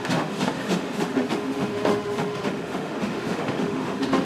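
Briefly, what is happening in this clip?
Passenger coaches of a departing steam train rolling past, their wheels clicking rhythmically over the rail joints over a low rumble, the sound fading as the train draws away.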